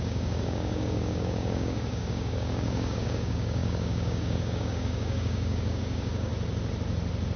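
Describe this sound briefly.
Douglas A-1 Skyraider's Wright R-3350 18-cylinder radial engine running at low power as the plane taxis: a steady, low, rapidly pulsing throb with its propeller turning.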